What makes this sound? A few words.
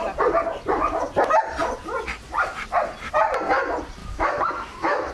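dog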